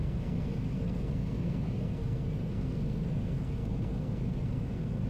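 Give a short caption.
John Deere 9570 combine harvesting corn, heard from inside its cab: the engine and threshing machinery run under load as a loud, steady drone with a few constant humming tones.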